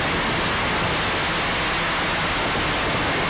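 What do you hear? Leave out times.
Steady, loud rushing hiss carried on the audio channel of an analog FPV video downlink.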